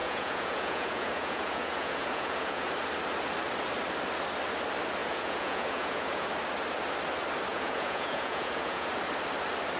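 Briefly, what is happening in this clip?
Steady rush of muddy floodwater running down a rain-swollen ravine.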